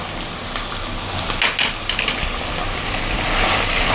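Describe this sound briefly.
Sliced onions and tomatoes sautéing in oil in a nonstick pan, a steady sizzle with a few light clicks.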